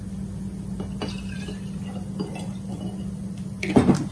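A glass pasta-sauce jar with a little water in it is being handled: faint clinks and liquid sounds, then a louder cluster of knocks near the end. A steady low hum runs underneath.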